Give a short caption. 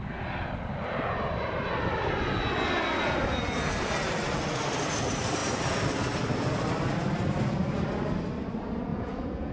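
Jet airliner climbing out after takeoff and passing directly overhead.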